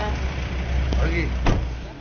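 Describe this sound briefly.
A car engine idling with a low, steady rumble.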